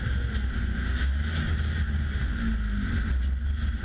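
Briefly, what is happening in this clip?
1992 Polaris Indy Lite 340 snowmobile's two-stroke engine running steadily while the sled rides along a snowy trail, heard from a camera on the hood.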